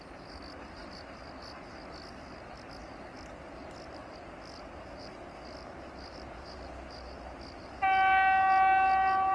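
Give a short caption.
Horn of a class 232 'Ludmilla' diesel locomotive giving two long blasts.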